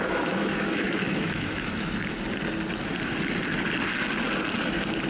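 Model train running on layout track: the Dapol LSWR B4 tank locomotive hauling goods wagons, with a steady rattle of wheels and motor and many small clicks from the wheels over the rail joints.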